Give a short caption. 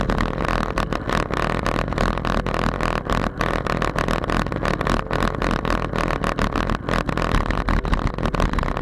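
Continuous ride noise picked up by a bicycle-mounted camera: wind rushing over the microphone, with frequent clicks and rattles from the camera and bike as it rolls along the paved path.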